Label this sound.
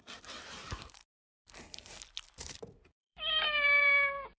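cat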